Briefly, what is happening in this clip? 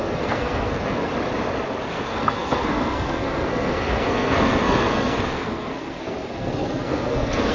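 Ocean surf.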